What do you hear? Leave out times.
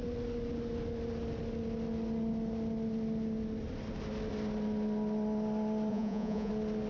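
Sportbike engine running steadily at high highway cruising speed.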